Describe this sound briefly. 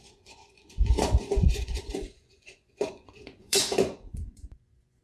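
Stainless steel lock wire handled and pulled off its plastic spool and snipped with cutting pliers: a string of short scraping and rattling sounds and sharp clicks.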